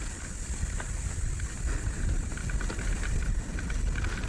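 Wind buffeting the microphone over a low, uneven rumble, with a steady high hiss and a few faint clicks.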